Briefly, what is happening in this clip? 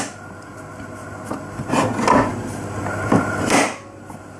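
Plastic clicks and clunks from a Bosch Tassimo pod coffee machine as its top lid is lifted and pushed shut by hand: several sharp knocks in two clusters.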